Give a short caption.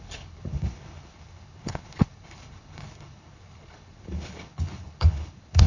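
Bread dough being shaped by hand and set onto a tray lined with baking paper.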